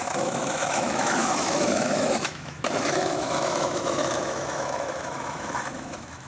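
Skateboard wheels rolling on asphalt. The rolling stops for a moment about two seconds in, then the board comes down on the road with one sharp, loud clack: a missed flip trick, the board landing upside down. Rolling noise goes on afterwards and slowly fades.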